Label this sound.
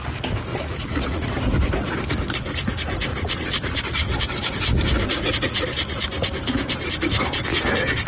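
dog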